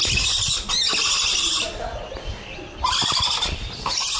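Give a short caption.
Gray langur screeching at a dog.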